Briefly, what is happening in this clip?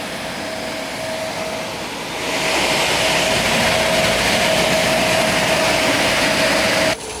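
Belt-driven radial fan running at speed, driven by an electric motor through an Optibelt Super XE-Power Pro V-belt: a steady rush of air with a steady whine.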